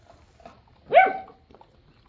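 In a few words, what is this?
puppy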